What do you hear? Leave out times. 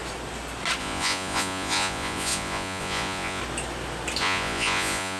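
Eating at a table: scattered sharp clicks of a metal fork against a bowl and dishes.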